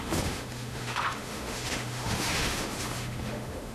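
Cotton quilting fabric being handled and smoothed by hand on a table: a few soft knocks and taps in the first second or so, then a longer rustle of cloth around the middle, over a faint steady low hum.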